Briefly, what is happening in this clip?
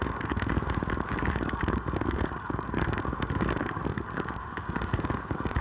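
Steady wind and road noise picked up by a camera riding on a road bicycle in motion, with constant rattling clatter.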